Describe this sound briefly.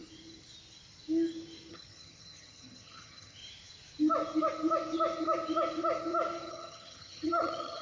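Siamang gibbons calling: a couple of single hoots.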